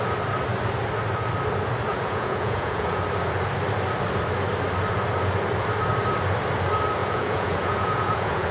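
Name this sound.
reversing alarm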